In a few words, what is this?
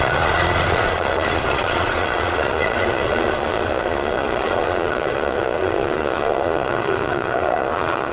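diesel train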